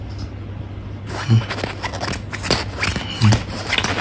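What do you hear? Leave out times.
Scattered soft rustles and scrapes of a kitten scrabbling and pawing on a fabric blanket while batting at a plastic cable tie, over a low steady hum.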